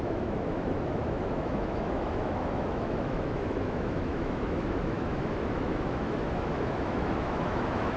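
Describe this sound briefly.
Storm wind and heavy seas breaking around a tanker's bow, heard as a steady rushing noise.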